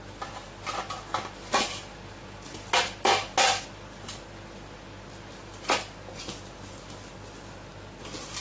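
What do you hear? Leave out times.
A crow's beak pecking and prying at a tin pencil case: irregular metallic taps and clinks, some in quick runs, with short spells of scraping, as it flips the case over and pries the lid open.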